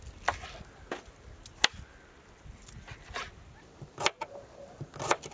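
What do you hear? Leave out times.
Kitchen knives slicing shallots and garlic on plastic cutting boards.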